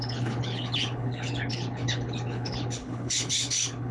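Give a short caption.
Sun conure chirping and squeaking in quick bursts.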